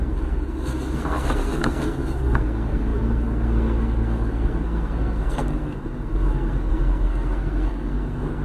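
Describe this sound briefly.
Car driving on a wet road, heard from inside the cabin.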